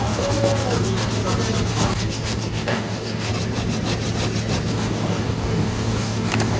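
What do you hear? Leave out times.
Potato being grated on a stainless steel box grater.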